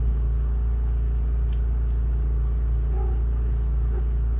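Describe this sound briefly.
Steady low machine hum at an even level throughout, like a running appliance motor.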